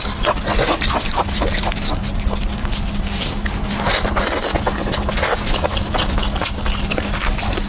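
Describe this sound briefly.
Close-miked wet chewing and lip-smacking of braised pork trotter meat and fat, with irregular sticky clicks and smacks. A faint steady low hum runs underneath.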